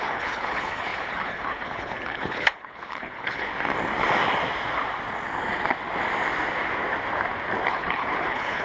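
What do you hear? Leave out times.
Ice skate blades scraping and carving across the ice during hockey practice, a steady scraping hiss.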